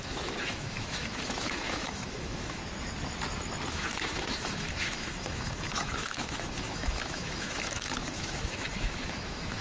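Green onion leaves rustling and snapping as hands part and strip them at the base of the plant, with scattered sharp clicks, the loudest about three and a half seconds in, over a steady hiss.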